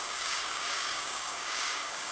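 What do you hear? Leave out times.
Airbrush spraying black paint through a stencil.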